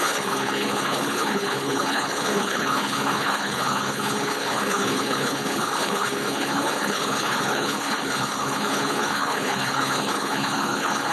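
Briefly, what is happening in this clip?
Small 50cc ATV engine held at a steady high pitch against its rev limiter, the rear tyre spinning in a burnout on wet pavement.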